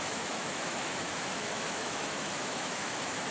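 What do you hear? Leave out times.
Whitewater rushing steadily through a concrete slalom canoe course channel, a continuous loud roar of rapids.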